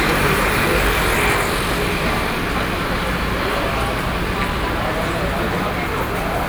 In front of the coffee shop, Traffic Sound
Kaohsiung City, Taiwan, 14 May 2014